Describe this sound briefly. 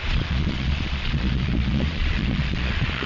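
Wind buffeting the microphone: a loud, irregular, gusting rumble.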